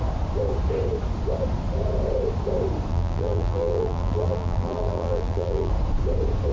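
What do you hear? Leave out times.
A pigeon cooing.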